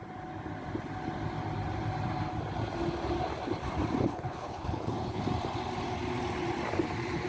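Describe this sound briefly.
Irish Rail 22000 Class diesel multiple unit moving slowly past.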